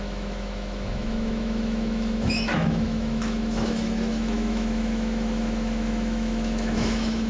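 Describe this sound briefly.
Hydraulic waste compactor running.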